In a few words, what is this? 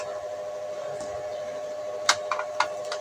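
PLC casing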